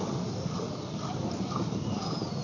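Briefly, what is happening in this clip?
Street traffic with vehicle engines running, over the slosh of a steel ladle scooping liquid from a steel pot and pouring it into a plastic bag.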